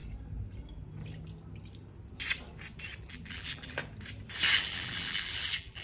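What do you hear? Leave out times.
Wet slime being squeezed and handled, with sticky clicks and drips.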